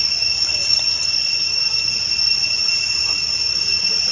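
Steady high-pitched insect drone, one unbroken tone with a fainter higher overtone, over a low rumble.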